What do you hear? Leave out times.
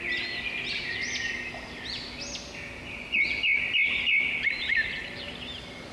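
Small birds chirping.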